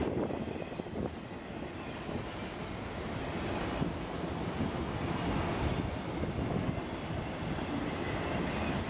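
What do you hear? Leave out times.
Freight train auto rack cars rolling past at close range: a steady rumble and clatter of steel wheels on the rail, with brief high wheel squeals a few times.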